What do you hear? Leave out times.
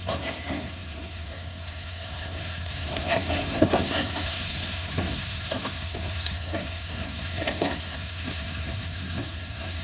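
Sliced onions with tomato, ginger and cumin sizzling in oil in a stainless steel kadhai, stirred with a metal ladle that scrapes and clicks against the pan.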